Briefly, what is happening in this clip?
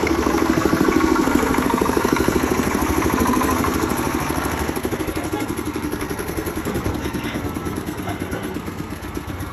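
Handle-start, air-cooled 10 kVA diesel generator set running steadily just after being hand-cranked, with a fast, even engine beat.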